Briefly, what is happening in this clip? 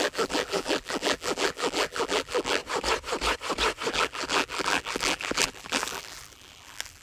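Corona RazorTooth folding hand saw cutting through a dead pine log for firewood, with quick back-and-forth strokes.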